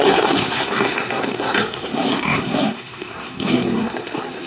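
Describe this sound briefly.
Pigs squealing and grunting.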